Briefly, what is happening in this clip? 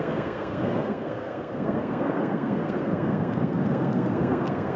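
Airbus A380's four Rolls-Royce Trent 900 engines at takeoff thrust as the airliner climbs out. It is a loud, steady rumble with no clear tone.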